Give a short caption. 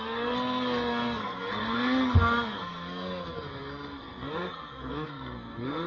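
Snowmobile engine running hard through deep powder.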